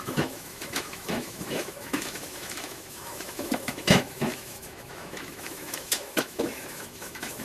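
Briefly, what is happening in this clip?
Clicks and rustles of polyethylene water tubing being uncoiled and handled.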